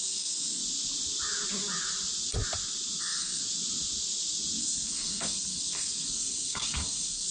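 A crow caws three times, harsh and short, over a steady high drone of insects. Sharp knocks cut in, the loudest about two and a half seconds in and a smaller cluster about six and a half seconds in.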